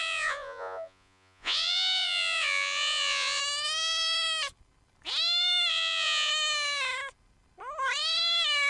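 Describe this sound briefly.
Domestic cat meowing over and over: about a dozen long, drawn-out meows separated by short gaps.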